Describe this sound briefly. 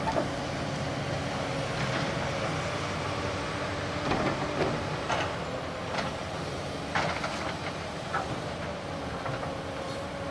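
Komatsu PC240LC-10 hydraulic excavator running as it digs soil: a steady engine hum with a constant high whine from the machine, and now and then a sharp clank or scrape as the bucket works the dirt and stones.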